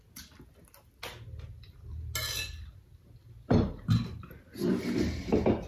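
Metal fork clinking and scraping on a ceramic dinner plate, with one sharp knock about three and a half seconds in.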